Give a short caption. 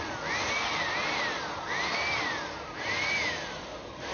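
Handheld electric air blower fired in many short bursts, its motor whining up to speed and winding down each time.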